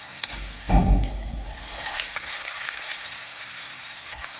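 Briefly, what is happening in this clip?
Marinated fish pieces sizzling in oil on a flat iron tawa.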